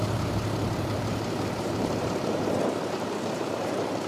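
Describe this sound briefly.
Steady low engine hum, as of an idling motor vehicle, under even outdoor background noise.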